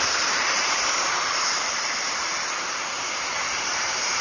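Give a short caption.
Steam locomotive letting off steam.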